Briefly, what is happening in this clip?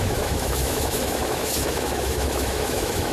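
Double-decker coach's diesel engine running with a steady low rumble, heard from inside the cabin as the coach drives.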